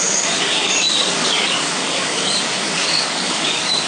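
Many small chirps and tweets from birds in a tropical greenhouse, overlapping one another, over a steady rushing background.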